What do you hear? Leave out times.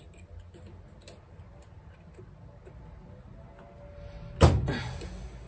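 Pliers and a steel retaining clip being worked into a master cylinder bore.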